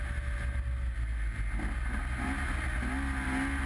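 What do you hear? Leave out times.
Snowmobile engine running hard and revving up and down repeatedly as the sled moves through deep snow, over a steady low rumble.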